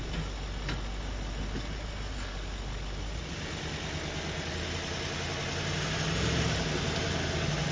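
Range Rover L322's TDV8 diesel engine running at low revs as the 4x4 crawls up a grassy slope. The revs pick up about halfway through and the engine grows louder near the end.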